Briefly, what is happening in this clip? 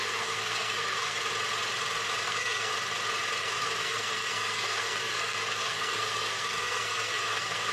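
A faint, steady hum that stays the same throughout, with no separate knocks or steps standing out.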